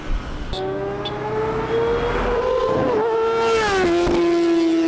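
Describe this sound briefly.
A Kawasaki ZX-10R's inline-four engine at high revs as the bike runs toward and past.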